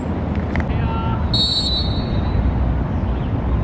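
A short, shrill blast of a referee's whistle about one and a half seconds in, over steady background noise and faint distant shouts on a football pitch.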